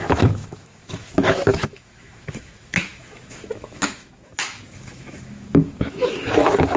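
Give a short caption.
Plastic bottles and caps handled on a countertop by gloved hands: scattered clicks, taps and knocks as bottles are picked up, set down and uncapped, with a few longer bursts of rustling and rattling.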